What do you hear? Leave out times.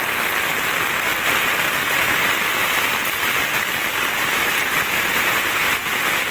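Heavy tropical downpour: a steady, even hiss of rain falling hard on a paved road and roadside plants.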